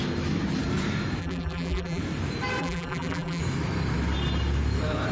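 A short vehicle horn toot about halfway through, over a steady low rumble of road traffic.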